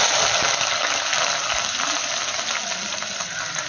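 Chopped shallots and onion sizzling in hot oil in a non-stick pan just after being tipped in, the hiss starting hard and slowly easing off.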